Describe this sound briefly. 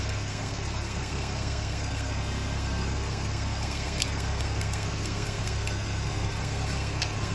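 Steady low drone of a fishing boat's engine idling, with a few faint clicks now and then.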